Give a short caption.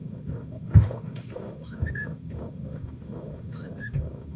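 Mother cat purring steadily while nursing her kittens.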